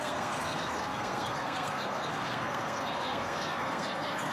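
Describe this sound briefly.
Steady outdoor background noise with faint distant voices and a light, irregular patter of small ticks.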